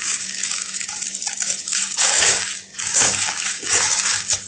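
Clear plastic packaging crinkling and rustling as it is handled and pulled open, with two loud crackles about halfway through and about a second later; it dies away just before the end.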